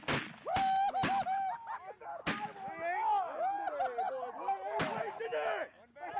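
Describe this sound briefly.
Volley of shotgun fire as a flock of geese is shot into.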